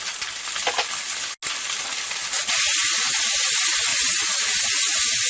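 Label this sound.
frying food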